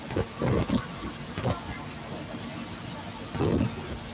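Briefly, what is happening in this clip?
Irregular faint knocks and clicks, about ten of them spread unevenly, over low background hiss picked up by open microphones on a video call.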